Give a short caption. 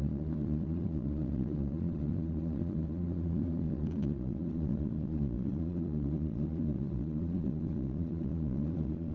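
Steady low rumble and engine hum inside a jet airliner's cabin as it taxis to the runway.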